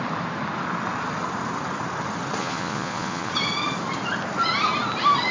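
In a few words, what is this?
puppy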